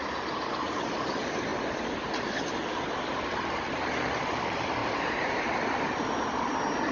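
A BMW saloon rolling up slowly and pulling in close by, heard as steady car and road noise over passing traffic, growing slightly louder as it nears.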